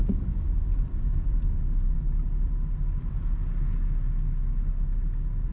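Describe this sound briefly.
Steady low rumble of a car's engine and tyres on a wet road, heard from inside the cabin.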